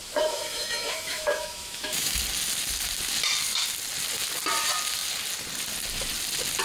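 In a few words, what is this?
frying food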